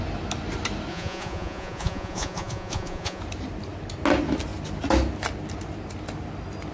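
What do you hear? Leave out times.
Fingers handling a gaming mouse while pressing and smoothing textured grip tape onto its shell: a scattered, irregular run of small clicks and taps, with two louder knocks close together late on.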